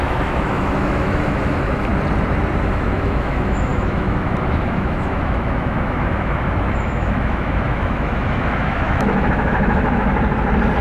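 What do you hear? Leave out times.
Steady low rumble and hiss of outdoor engine-like noise.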